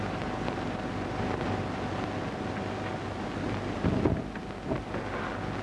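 Steady hiss and hum with faint crackle: the background noise of a 1935 film soundtrack, with a faint steady tone and a few soft thumps about four seconds in.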